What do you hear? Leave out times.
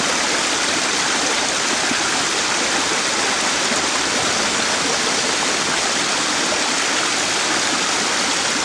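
Small waterfall pouring down a narrow rocky gully into a stony burn: a steady murmur of falling and running water.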